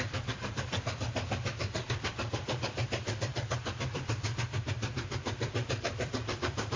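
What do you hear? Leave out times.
Chinese QJ-class steam locomotive working hard under load: a loud, fast, even beat of exhaust chuffs over a steady low rumble.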